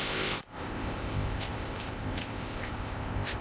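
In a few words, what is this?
traffic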